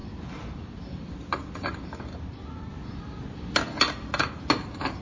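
Ceramic dishes clinking against each other: two sharp clinks, then a quick irregular run of about six near the end, over a steady low street rumble.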